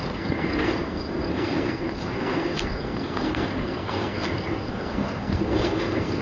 Via Maestra, Rorà TO, Italia - Rorà Soundwalk-220625
Duration: 39'45"
As the binaural recording is suggested headphones listening.
Both paths are associated with synchronized GPS track recorded in the (kmz, kml, gpx) files downloadable here:
Piemonte, Italia